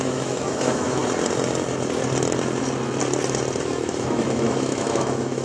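Engine of a 1:5-scale radio-controlled P-51 Mustang model running steadily as the plane touches down and rolls out on the ground.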